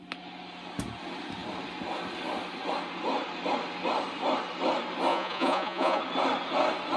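Crowd chanting a name on a vinyl record in a steady rhythm, about two to three chants a second, growing louder, heard through the room. A single click about a second in.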